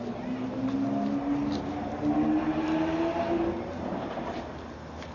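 A motor vehicle driving past on the street, its engine note climbing steadily in pitch as it accelerates. It is loudest a little past the middle, then fades as it moves away.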